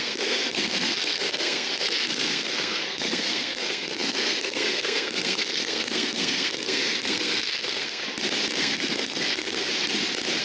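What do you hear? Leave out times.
Aerial fireworks display: many shells bursting and popping in rapid succession, without a break.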